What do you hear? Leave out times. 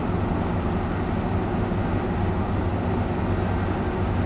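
Steady cabin noise of a BMW 5 Series cruising at highway speed: a low engine hum under road and tyre noise.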